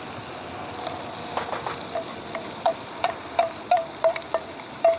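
Onions sizzling as they fry in a thin pan on a gas camping stove: a steady hiss. From about one and a half seconds in come about a dozen sharp knocks of the spoon against the pan as the food is stirred, each with a brief metallic ring.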